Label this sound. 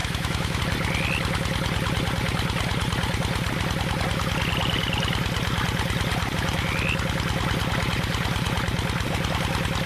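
engine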